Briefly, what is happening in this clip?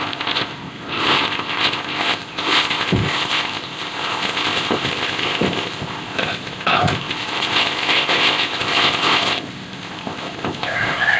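A plastic courier bag crinkling as it is handled and cut open with scissors.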